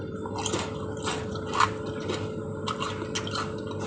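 Crisp homemade potato chips crunching as they are bitten and chewed: irregular sharp crunches, the loudest a little over one and a half seconds in.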